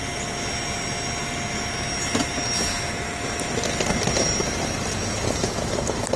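Steady running and road noise of a car heard from inside the cabin, with a few light clicks about halfway through and near the end.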